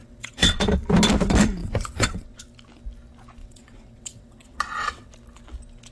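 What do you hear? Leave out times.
Close-miked eating of nachos: tortilla chips crunching and chewing in irregular bouts, with clinks of dishes and cutlery between them.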